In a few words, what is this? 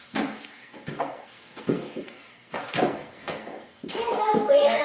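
footsteps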